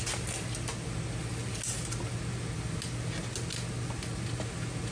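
Scattered light clicks and ticks of a metal tape measure being handled and drawn out against the plastic telescoping handle of a rolling toolbox, with one sharper click about two seconds in, over a steady low hum.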